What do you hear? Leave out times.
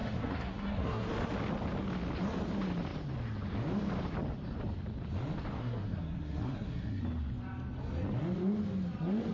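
Drift car engine heard from on board, revving hard with its pitch swinging rapidly up and down while the car slides through a corner on the throttle, with tyre and wind noise.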